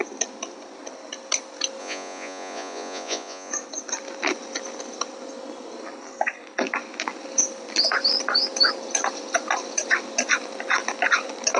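Steel spatula clicking and scraping against a stainless steel plate while it spreads sticky jaggery-coated rice, the clicks coming thick and fast from about halfway through. Short high chirps come in two spells over the clicking.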